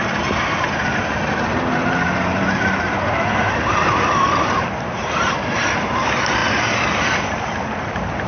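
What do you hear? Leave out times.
Redcat Gen 8 RC crawler driving through shallow flood water: its electric motor and drivetrain whine, rising and falling with the throttle, over a steady wash of splashing and running water.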